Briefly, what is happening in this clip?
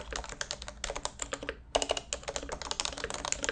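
Fast, continuous typing on a Topre Realforce 86U keyboard with variable-weight Topre switches (rubber domes over springs), unlubed housings and lubed stabilizers.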